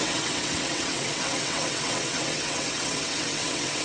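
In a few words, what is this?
cordless drill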